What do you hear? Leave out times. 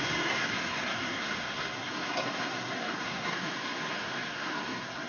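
Bandsaw running and cutting a 45-degree miter through a small piece of wood.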